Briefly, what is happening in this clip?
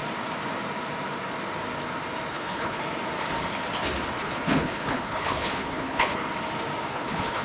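A Duplo sheet collator feeding a Rilecart booklet stitcher, running with a steady mechanical hum and a faint whine.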